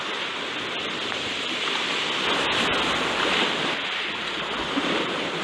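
Sea surf washing over the rocks of a boulder shore: a steady rushing noise.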